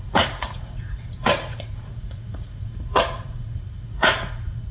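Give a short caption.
Silicone push-pop fidget toy (pop-it) being tested, its bubbles pressed through one at a time.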